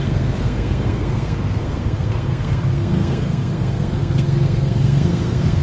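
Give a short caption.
Street traffic: cars and motorbikes driving past, with a steady low rumble throughout.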